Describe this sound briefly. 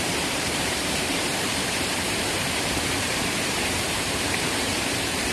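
Waterfall and small cascades running over boulders: a steady, even rush of falling water, with no change throughout.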